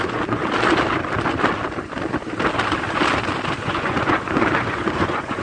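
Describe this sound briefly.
Strong storm wind gusting against the microphone over the noise of heavy surf breaking below.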